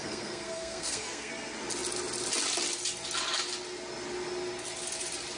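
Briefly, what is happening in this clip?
Shark upright vacuum cleaner running steadily on carpet.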